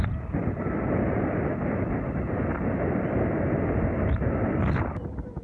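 Wind buffeting the microphone over the steady road and engine noise of a moving vehicle, with louder gusts at the start and about four and a half seconds in. The sound drops noticeably quieter shortly before the end.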